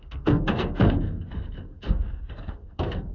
Šlavantai, Lithuania - Flies on a protective aluminium mesh
Dual contact microphone recording of a few flies stuck between a closed window and a protective anti-insect aluminium mesh, crawling and bouncing.
Lazdijų rajono savivaldybė, Alytaus apskritis, Lietuva, 8 June 2020, 13:00